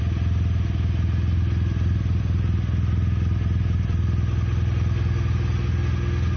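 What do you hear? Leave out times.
BMW R1200GS boxer twin on its stock silencer: a few faint clicks.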